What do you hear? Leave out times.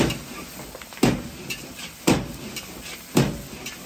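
Metal ladle and iron wok clanking as chicken and green onions are stir-fried and tossed over a running gas wok burner.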